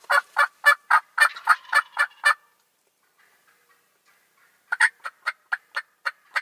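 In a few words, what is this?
wild turkey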